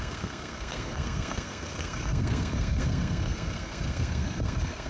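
Steady low rumble of an idling vehicle engine, swelling a little about halfway through, with a few faint ticks.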